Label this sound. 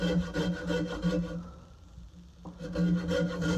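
coping saw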